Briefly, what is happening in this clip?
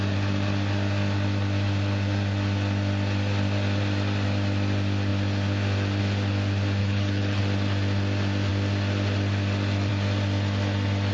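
Polaris RZR side-by-side engine held at a steady pitch under load while all four tyres spin on a rock in a burnout.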